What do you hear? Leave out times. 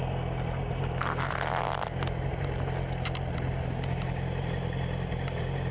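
A 2007 Yamaha YZF-R6's 600 cc inline-four engine idling steadily, with no revving.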